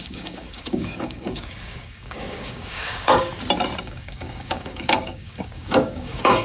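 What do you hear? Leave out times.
Irregular metallic clinks, knocks and scraping of hand tools and parts at the base of a two-post car lift's hydraulic cylinder as it is refitted.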